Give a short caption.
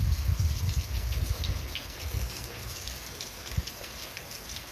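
Heavy rain falling steadily on pavement and pouring off a porch roof edge: an even hiss dotted with the ticks of single drops.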